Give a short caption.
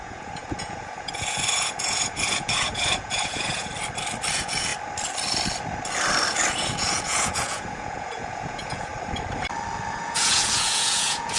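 Wood lathe turning a wooden blank while a hand-held gouge cuts into it: a rough scraping hiss that swells and drops as the tool bites and lifts, over a faint steady hum from the lathe.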